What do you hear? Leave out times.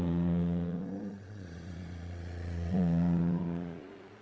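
Alfa Romeo GTV rally car's engine driven hard past the camera, its note climbing again and again under acceleration and falling away on the shifts and on lifting off.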